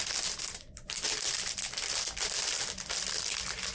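Plastic snack packet crinkling as it is handled and opened, a dense run of crackles with a short pause about a second in.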